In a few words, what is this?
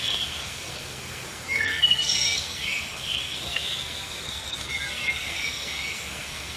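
turkey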